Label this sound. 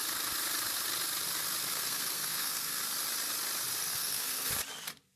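drill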